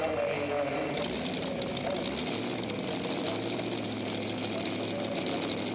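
Tractor engine idling with a steady low hum; a loud hiss joins suddenly about half a second in and holds.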